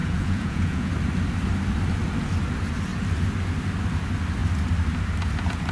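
Claas Lexion 760 TT combine harvesting maize with its 9-row Geringhoff corn header, heard from beyond the standing crop: a steady low engine drone under an even, hiss-like rush of machinery, with a few faint clicks near the end.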